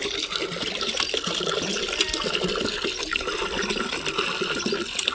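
Water running in a steady splashing flow.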